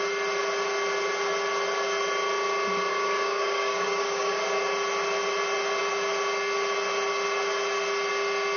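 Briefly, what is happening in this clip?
Metal lathe running steadily with a constant high hum while a parting tool cuts the small cam lobe off the bar stock.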